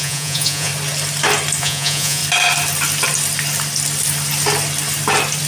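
Sliced onions sizzling in hot mustard oil in a non-stick kadai, frying soft, while a slotted spatula stirs them and scrapes the pan a few times, the loudest scrape about two seconds in.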